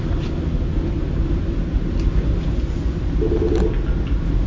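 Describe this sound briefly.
Steady low rumble of a large store's background noise.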